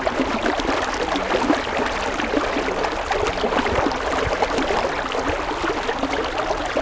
Sounds of rural area - river 1
| - Description - |
Water flowing down a small river
water, stream, flow, creek, river, brook, liquid, relaxing